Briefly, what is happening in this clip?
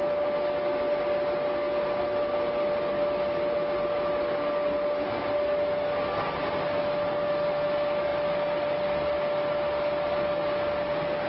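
Steady drone of sawdust rotary dryer plant machinery running, with a constant hum and a fainter, higher tone that drops out and returns a few times.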